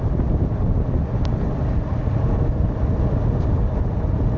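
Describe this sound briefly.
A Honda Deauville 650 running steadily on the move, its V-twin engine under heavy wind rush on a front-mounted action camera's microphone.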